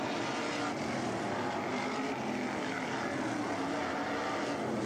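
Winged sprint cars' V8 engines running at racing speed, several engines heard together at a steady, unbroken level.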